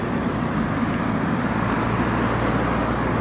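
Steady outdoor background noise with a low hum.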